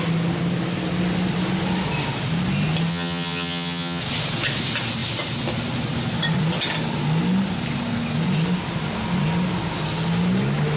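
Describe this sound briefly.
Shrimp and string beans frying in a wok.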